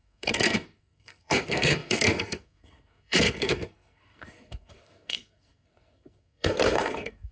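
Handfuls of plastic Lego bricks dropped into a container, clattering in four separate bursts of about half a second to a second each.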